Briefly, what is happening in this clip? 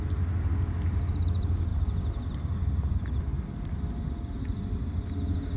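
Insects chirping and trilling in a steady chorus, with a steady low rumble underneath and a few sharp clicks.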